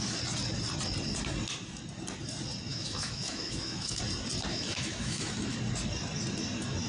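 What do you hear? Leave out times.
A sheet of paper being folded and creased by hand on a cloth-covered table.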